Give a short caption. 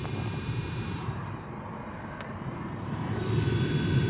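Newly fitted Fiat Punto Evo heater blower fan running as the fan-speed knob is turned up through its settings.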